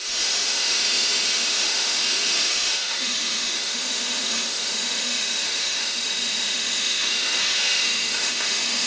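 AC TIG welding arc on aluminium from a STAHLWERK AC/DC TIG 200 inverter welder: a loud, steady electric buzz that starts abruptly as the arc strikes and holds even while the weld is run.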